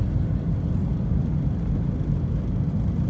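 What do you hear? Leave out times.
Steady low rumble heard inside the cabin of a Boeing 737-900 as it taxis: its CFM56 jet engines at low thrust and the gear rolling over the taxiway.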